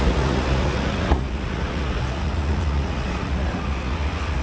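Motor vehicle and road traffic noise: a steady low engine rumble under a loud hiss. About a second in there is a single sharp knock, and the hiss is quieter after it.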